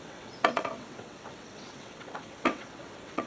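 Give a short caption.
Plastic downspout pieces clacking and knocking as they are handled and fitted together.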